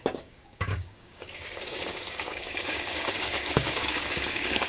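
Warm milk poured in a stream from a height out of a steel pan into a steel vessel, a steady splashing pour for about three and a half seconds that froths the milk. It is preceded by two light knocks.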